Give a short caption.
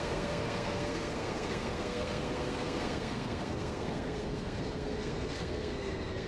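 Honda CBR1000RR superbike's inline-four engine at speed on track, its pitch climbing steadily with small steps at the gear changes.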